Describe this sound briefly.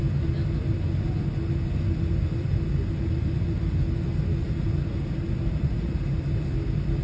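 Steady low rumble inside the cabin of a jet airliner taxiing on the ground, with a steady hum running through it.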